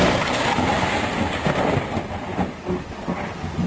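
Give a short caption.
Thunderstorm.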